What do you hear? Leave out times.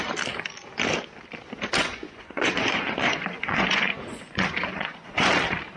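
Irregular crunching and scraping steps on ice and rock, in uneven runs with several louder scrapes.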